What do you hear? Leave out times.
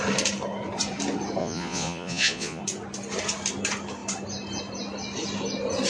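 Cotton towel rustling and rubbing against a wet golden retriever's coat as it is dried, with scattered light clicks throughout.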